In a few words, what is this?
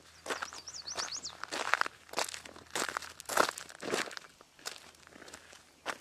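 footsteps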